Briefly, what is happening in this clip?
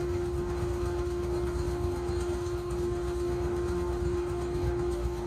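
An engine running steadily at a constant speed, with a strong unchanging hum.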